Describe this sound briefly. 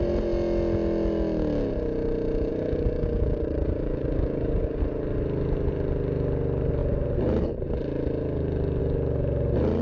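Exhaust of a 2013 Camaro ZL1's supercharged 6.2-litre V8, heard at the tailpipes while driving: revving up and dropping at several gear changes.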